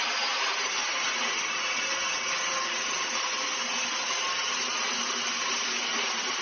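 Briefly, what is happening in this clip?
Portable bench-top table saw starting up and ripping a thick wooden plank lengthwise, its motor running loud and steady under load.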